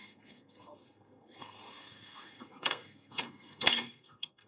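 Gas brazing torch flame hissing in stretches, then three sharp metallic clinks from about three seconds in, the last the loudest, as steel pieces are handled on a metal workbench.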